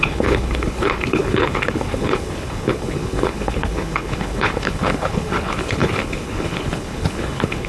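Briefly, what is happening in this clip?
A person biting and chewing a crumbly white chalk-like chunk, with many short, sharp crunches scattered through the chewing.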